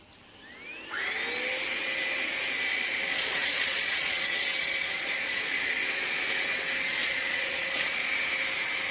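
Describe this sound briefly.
Hoover ONEPWR cordless stick vacuum switched on.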